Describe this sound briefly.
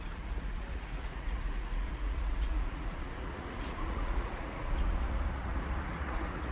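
Street traffic.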